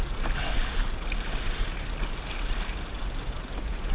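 Wind buffeting the microphone with a deep, unsteady rumble, over water lapping and splashing around a kayak hull on choppy sea.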